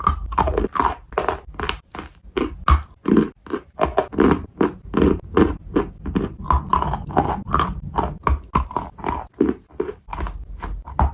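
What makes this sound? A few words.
chalk chewing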